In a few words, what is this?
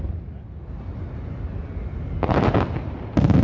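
fireworks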